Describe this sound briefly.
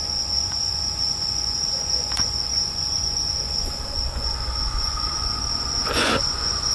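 Night insects, crickets or similar, giving a steady, unbroken high-pitched trill, with a fainter lower trill coming and going.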